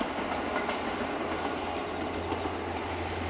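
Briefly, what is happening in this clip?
KiYa E195 diesel rail-transport train approaching: a low engine drone that grows steadily louder.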